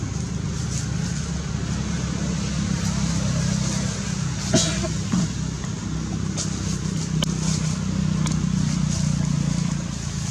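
A steady low motor hum, with a few short clicks and a brief louder sound about four and a half seconds in.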